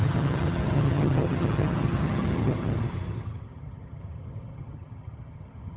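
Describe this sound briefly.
Intermodal freight cars rolling past at speed.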